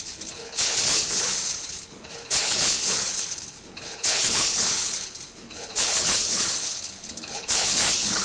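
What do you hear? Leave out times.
Popcorn packing machine with a multihead weigher running.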